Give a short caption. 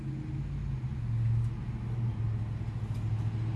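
A low, engine-like hum that steps up and down in pitch.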